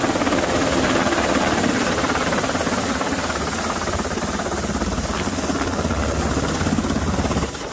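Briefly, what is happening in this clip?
US Army UH-60 Black Hawk helicopter flying in low and setting down, its rotors and engines loud and steady.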